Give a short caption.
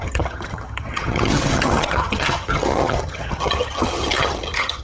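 Raw crab's shell being pried and pulled apart by hand.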